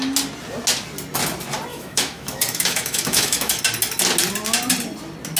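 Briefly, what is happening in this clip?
Hard candy being cut into pieces at the work table: a quick, irregular run of sharp clicks and snaps.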